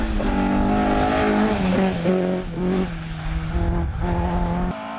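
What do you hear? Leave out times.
Ford Escort Mk2 rally car's engine at high revs through a gravel bend, its pitch dropping and climbing in steps several times with lifts of the throttle and gear changes.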